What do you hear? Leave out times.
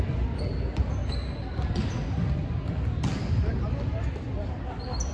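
Volleyball hitting practice on a hardwood gym court: repeated sharp smacks of balls being spiked and bouncing on the floor, with short high sneaker squeaks, echoing in a large hall under indistinct players' voices.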